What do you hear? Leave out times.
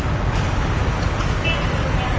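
Steady low rumble and hiss of a fire truck's engine running, with faint voices in the distance.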